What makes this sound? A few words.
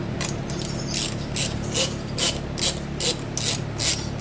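ratchet wrench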